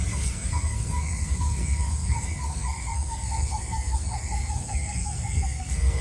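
A bird calling a long run of short, slightly falling notes, about three a second, that fades out near the end, over a low steady rumble. A sharp click comes at the very end.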